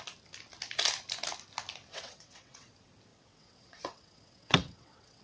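Foil wrapper of a Pokémon TCG Roaring Skies booster pack crinkling as it is opened and handled, for about three and a half seconds. Then two short knocks, the second louder, about four seconds in.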